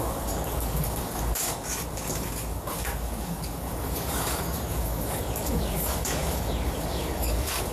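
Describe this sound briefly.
A few sharp clicks and knocks over a low steady rumble.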